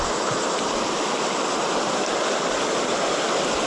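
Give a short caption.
River water rushing over a shallow stony riffle, a steady hiss, with low thumps of wind on the microphone.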